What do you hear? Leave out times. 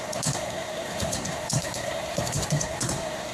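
Keystrokes on a laptop keyboard: scattered sharp key taps, some in quick runs, as numbers are typed into entry fields, over a faint steady hum.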